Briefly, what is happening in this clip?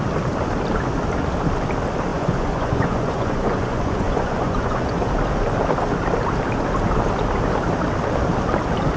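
Shower head spraying water onto tiled walls and the floor of a bathtub: a steady, unbroken rush of falling water, mostly low in pitch.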